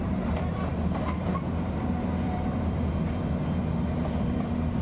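Cat 320D excavator's diesel engine running steadily, a low even drone, with a few faint metallic clanks about a second in.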